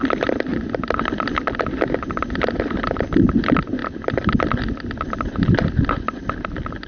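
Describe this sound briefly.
Mountain bike clattering and rattling as it rolls fast downhill over a rough, rutted dirt track, with many sharp ticks and knocks from the bike. Wind buffets the camera microphone in low gusts.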